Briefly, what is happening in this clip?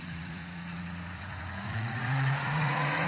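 Engine of a small soft-top 4x4 revved hard while drifting in circles on snow.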